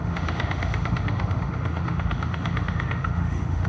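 Airsoft cannon on a radio-controlled AC-130 gunship model firing a fast burst, a rattle of about ten shots a second that stops about three seconds in, over a steady low rumble.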